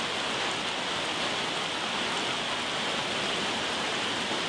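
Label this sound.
rain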